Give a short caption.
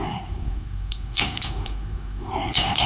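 Steel shackle of a dial combination padlock tugged against its locked latch.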